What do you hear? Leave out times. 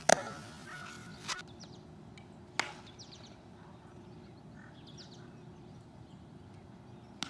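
Outdoor ballfield background with several separate sharp knocks.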